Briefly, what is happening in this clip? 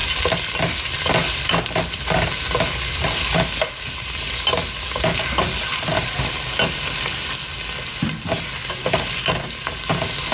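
Sliced onion frying in hot oil in a stainless steel pan, sizzling steadily, with a wooden spoon scraping and clicking against the pan as it is stirred.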